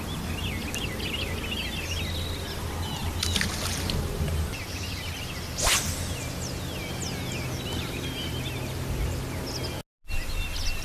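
Small birds chirping and twittering over a low rumble, with one sharp swish of a fishing rod being cast about five and a half seconds in.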